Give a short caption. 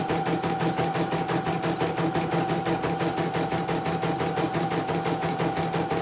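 CNY portable computerised embroidery machine stitching a design: a steady motor hum with a rapid, even run of needle strokes as the hoop carriage moves the fabric.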